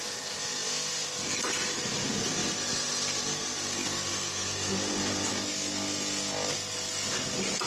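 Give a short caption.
Straight-knife cloth cutting machine buzzing as its vertical blade cuts through a thick stack of T-shirt fabric.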